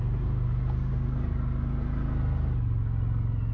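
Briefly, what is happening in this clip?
Side-by-side utility vehicle's engine running steadily as it drives across a pasture.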